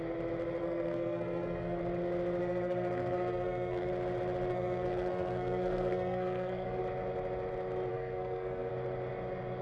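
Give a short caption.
Turbocharged Ford Focus race car engine heard from inside the cabin, running with a failed turbo.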